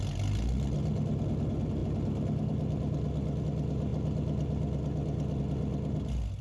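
Engine idling steadily, with a brief swell about half a second in, fading out near the end.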